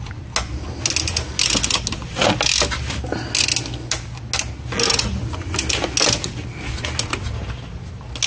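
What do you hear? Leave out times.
A hand ratchet clicks in short, irregular bursts as the E12 inverted-Torx bolts on a stock crankshaft vibration damper are worked loose.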